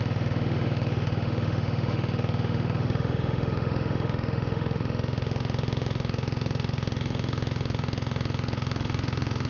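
Motor of a wooden river longboat running steadily under way, a constant engine drone with a slight change in pitch about two and a half seconds in.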